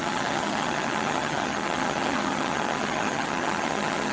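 Kubota DC70 rice combine harvester running steadily at working speed, an even mechanical din from its diesel engine and threshing gear.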